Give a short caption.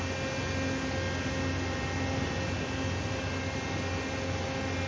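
Steady drone of crane machinery as it hoists an excavator on its hook.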